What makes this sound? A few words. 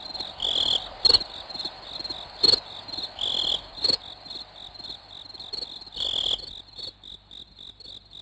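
cricket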